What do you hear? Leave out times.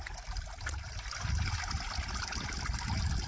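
Water trickling steadily into a stone-walled pond.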